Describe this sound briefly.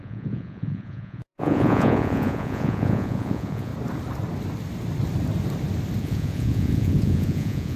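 A thunderstorm: heavy rain with repeated deep rolls of thunder.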